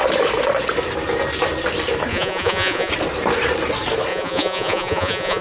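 Low steady background hiss with a faint hum, broken by a few light clicks from steel plates and a serving spoon as rice and curry are dished out.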